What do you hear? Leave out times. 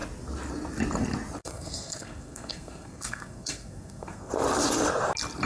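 A person chewing enoki mushrooms and rice: a steady run of small wet chewing clicks.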